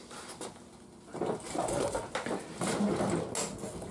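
Hand tools clinking and rattling on a workbench as a screwdriver is picked up, with a sharp click about three and a half seconds in.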